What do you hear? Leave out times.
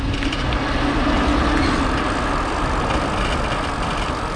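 Steady wind rushing over the microphone of a camera riding on a moving bicycle, mixed with road traffic noise.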